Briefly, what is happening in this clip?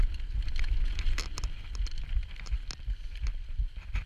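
Mountain bike riding downhill on a dirt and gravel trail, heard from a camera on the rider: a steady hiss of tyres on the track, frequent clicks and knocks of the chain and frame rattling over bumps, and a low rumble of wind on the microphone.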